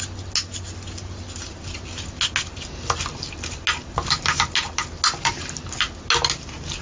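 Two wooden spoons tossing a dressed cucumber, pepper and onion salad in a glass dish, with irregular clicks and knocks of the spoons against the glass, sparse at first and coming thick and fast from a couple of seconds in.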